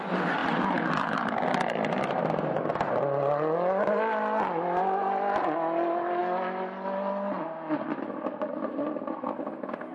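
Rally car passing at full throttle, its engine revving up and changing up through the gears, with the pitch climbing and then dropping twice, before it pulls away and fades.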